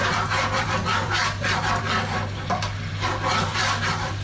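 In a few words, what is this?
stirring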